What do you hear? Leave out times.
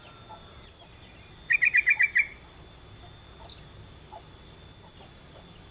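Yellow-vented bulbul (trucukan) calling.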